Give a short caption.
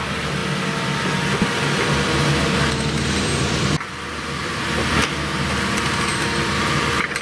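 Excavator-mounted hydraulic breaker hammering its chisel into asphalt and concrete pavement, breaking it up. The rapid hammering stops and starts several times, with the machine's engine running underneath.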